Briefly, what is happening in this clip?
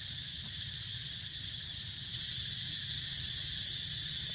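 Loud, steady insect chorus, shrill and unvarying, over a low rumble.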